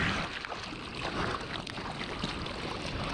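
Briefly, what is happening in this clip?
Breaking ocean whitewater rushing and splashing around a surfboard as it is paddled out through the surf, with wind buffeting the microphone and many short splashes throughout.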